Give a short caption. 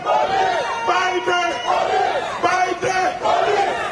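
Marching protest crowd.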